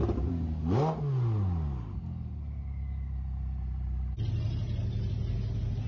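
Ferrari F8 Tributo's twin-turbo V8 blipped twice, the revs rising and falling each time, then settling to a low steady run. About four seconds in, it cuts to a classic Chevrolet Impala's engine running steadily at low revs.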